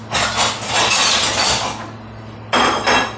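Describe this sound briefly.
Dishes and cutlery clattering and clinking as they are handled.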